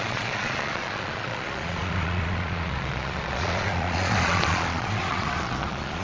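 Outdoor air-conditioning units running: a steady rush of fan air with a low electrical hum underneath, and a single short click just after the start.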